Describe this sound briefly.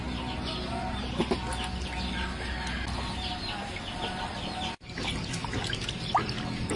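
Raw chicken drumsticks being washed by hand in a steel bowl of water, with light sloshing and small splashes, while chickens cluck and other birds chirp around.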